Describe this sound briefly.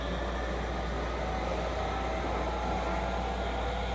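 Tokyu 2000 series commuter train's Hitachi GTO-VVVF inverter whining as the train accelerates, its tones rising steadily in pitch. The traction motors and wheels run beneath it, heard from inside the passenger car.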